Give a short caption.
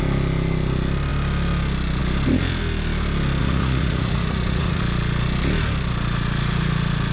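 Sport motorcycle's engine running while being ridden, its note stepping up and down in pitch several times as the throttle and gears change.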